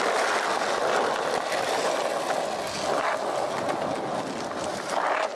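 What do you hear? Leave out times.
Skateboard wheels rolling over rough asphalt, a steady gritty rumble.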